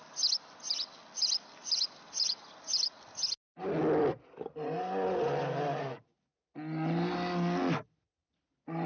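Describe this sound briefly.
A run of animal calls.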